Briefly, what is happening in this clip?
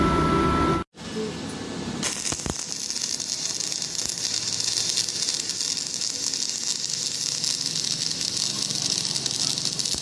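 Stick (MMA) arc welding with an iBELL IBL M250-104 inverter welder set to 100 amps.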